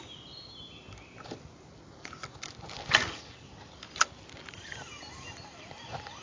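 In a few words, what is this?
outdoor ambience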